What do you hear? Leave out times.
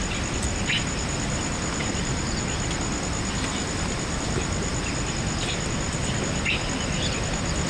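Insects chirping in a steady, high-pitched, fast-pulsing trill, with short high chirps now and then over a steady background hiss.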